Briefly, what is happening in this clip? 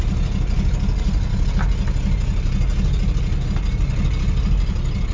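Ford Torino's engine idling with a steady low rumble as the car backs slowly out of the shop bay.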